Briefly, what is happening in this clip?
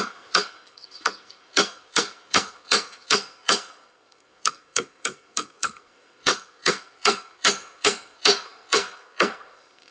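Repeated strikes of a hand tool on timber during log cabin building.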